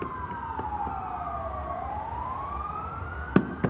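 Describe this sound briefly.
Siren wailing: one slow cycle that slides down in pitch, climbs back up and starts to fall again.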